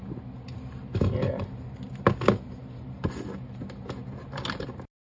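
Small plastic MP3 players being handled and set down on a cardboard-covered surface: a few light clicks and knocks, the sharpest two close together about two and a half seconds in, over a low steady hum. The sound cuts off to silence about five seconds in.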